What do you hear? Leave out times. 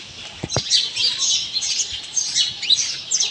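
Many small birds chirping together in a continuous, busy chorus of short high notes.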